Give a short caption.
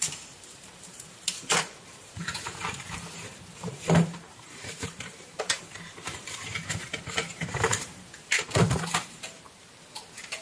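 Irregular clicks and taps with soft rustling between them: wire leads being twisted together and hand tools such as wire cutters and a soldering iron handled and set down on a workbench.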